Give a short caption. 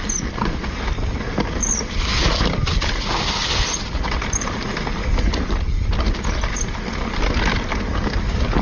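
Mountain bike riding downhill on dirt singletrack covered in dry leaves: tyre noise and rattles from the bike over bumps, under a steady low rumble of wind on the microphone.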